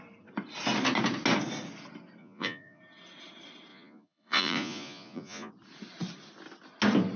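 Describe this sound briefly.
Aluminium cooking pots scraping and clanking against the wire rack and metal walls of a wood-fired cookstove oven as they are slid in, in a run of scrapes with a few sharp clanks.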